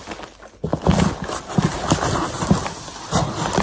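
Cardboard box being handled and shifted on a tabletop: irregular knocks and taps of hands and cardboard, starting about a second in.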